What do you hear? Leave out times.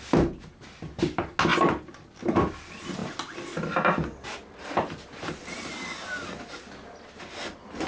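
A hand tool scraping and rubbing on wood in a run of irregular strokes, with a few sharp knocks.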